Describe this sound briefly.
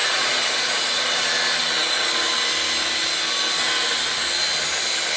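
Saw cutting through steel box section: a steady rasping cut.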